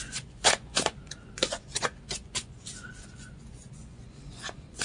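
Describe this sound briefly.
A deck of tarot cards being shuffled by hand.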